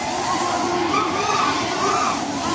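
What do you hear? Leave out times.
Several caged drone-soccer quadcopters flying at once, their propellers making a steady whine of many overlapping tones that keep sliding up and down in pitch as the drones speed up, slow and turn.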